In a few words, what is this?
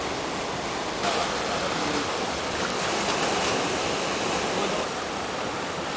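ocean surf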